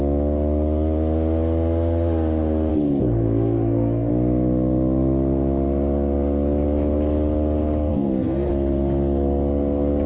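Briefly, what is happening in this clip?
Off-road vehicle engine running under a rider's changing throttle, its pitch rising and falling.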